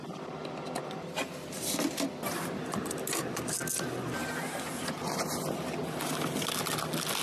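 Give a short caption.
Handling sounds of PC parts being assembled by hand: scattered clicks, taps and light scrapes of plastic fans and power-supply cable plugs.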